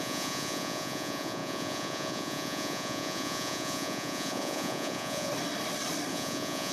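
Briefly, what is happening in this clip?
JCB JS200 LC hydraulic excavator's diesel engine running steadily under working load with hydraulic whine as the grapple swings and lifts logs.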